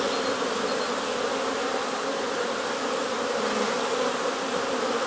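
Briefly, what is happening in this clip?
Honey bees buzzing in a steady hum around the entrance of a wooden beehive, many bees flying in and out.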